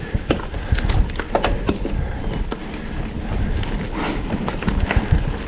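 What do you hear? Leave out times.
Mountain bike riding noise picked up by a handlebar camera: knobby tyres rolling on a dirt trail, with frequent small rattles and knocks from the bike over bumps.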